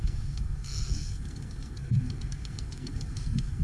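Suzuki 250 outboard motor running slowly at trolling speed, a steady low rumble. Light ticks run through it, and there is one thump about two seconds in.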